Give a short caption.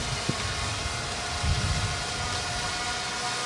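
Small multirotor drone hovering overhead, its propellers giving several steady whining tones that grow slightly louder.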